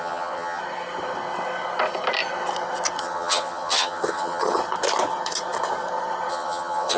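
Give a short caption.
Scattered clinks and clatters of kitchen utensils and dishes being handled at the counter, irregular and of varying loudness, over a steady low hum.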